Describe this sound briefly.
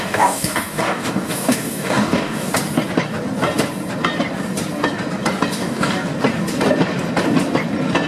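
Pannier tank steam locomotive L94 working a train of Pullman carriages past at low speed.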